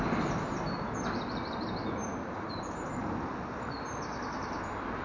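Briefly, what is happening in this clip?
Small birds singing.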